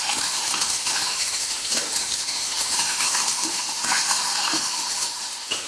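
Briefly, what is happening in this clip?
Diced raw chicken breast and onions sizzling in hot oil in a wok, with a few sharp knocks of a spatula stirring.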